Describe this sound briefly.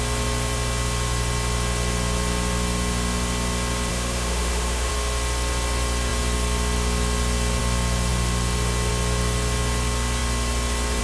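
Steady electrical hum with a stack of overtones over a faint even hiss, the background of an old video recording; nothing else sounds.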